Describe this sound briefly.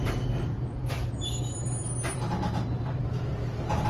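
Cabin of a Nagasaki Electric Tramway 3000-series tram: a steady low hum.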